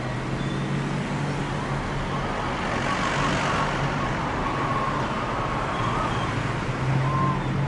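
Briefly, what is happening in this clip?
City street ambience: a steady rumble of traffic with distant sirens wailing up and down, at times two crossing each other.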